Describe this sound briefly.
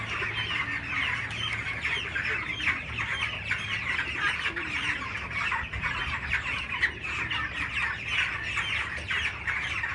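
A large flock of young broiler chicks peeping continuously, many calls overlapping into a dense chatter.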